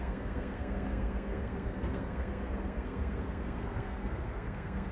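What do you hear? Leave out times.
Steady cabin noise inside a TTC Flexity Outlook streetcar: an even low hum with a faint rushing noise behind it.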